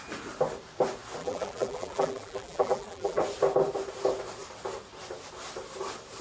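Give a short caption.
Whiteboard duster rubbed back and forth over the board in quick, uneven strokes, wiping off marker.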